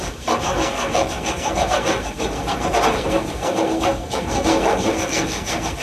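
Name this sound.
pastel pencil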